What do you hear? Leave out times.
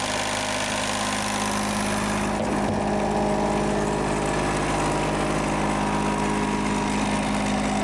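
Denyo DPS-50SS soundproofed screw compressor's diesel engine idling steadily.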